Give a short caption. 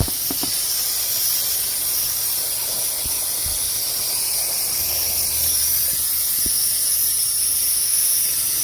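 Aerosol can of brake parts cleaner spraying through its straw in a steady hiss.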